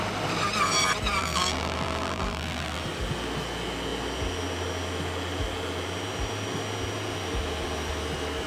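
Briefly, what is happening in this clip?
RotoZip spiral saw running steadily with a high whine as its bit cuts a round hole through drywall.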